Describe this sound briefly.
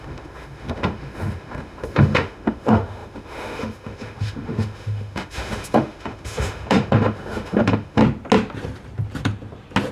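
Irregular clicks and knocks of hand assembly on a wooden wall-bed frame: a long hex wrench turning a machine screw, and metal hardware knocking and rubbing against the wooden panels.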